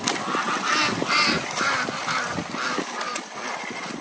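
A dead tree branch being dragged over wet, muddy ground: bark and twigs scraping and crackling, with a few short squeaks between about a half and two and a half seconds in.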